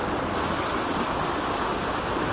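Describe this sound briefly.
Mountain stream rushing steadily over rocks.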